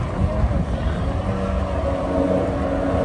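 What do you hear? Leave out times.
Kawasaki stand-up jet ski's two-stroke engine running under way on the water.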